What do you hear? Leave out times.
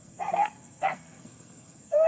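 Beagles baying on a rabbit.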